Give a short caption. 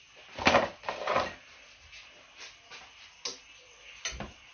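Kitchen handling noises.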